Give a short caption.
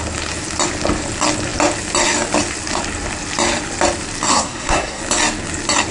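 Shallots, garlic and chillies sizzling in hot oil in a black wok, stirred with a perforated steel skimmer ladle. The sizzle runs steadily.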